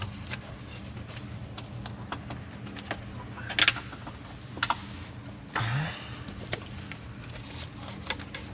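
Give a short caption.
Scattered clicks and rustles of plastic clips and fasteners as a side curtain airbag is pressed and clipped into a car's roof rail.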